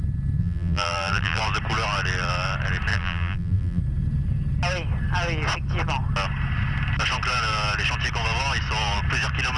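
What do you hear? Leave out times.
Helicopter cabin noise: the rotor and engine give a loud, steady low drone. Voices talk over it in several stretches.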